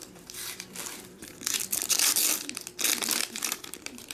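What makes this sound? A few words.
foil wrapper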